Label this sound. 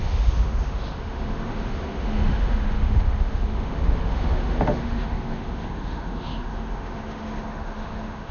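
engine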